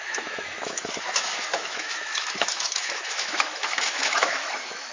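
Dry branches and twigs crackling and snapping in quick, irregular clicks as a person pushes and climbs through a tangle of deadwood.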